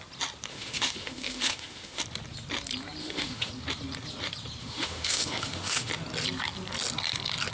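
Two people chewing and biting crisp food, deep-fried pork and raw cabbage leaves, with many short crunches and crackles.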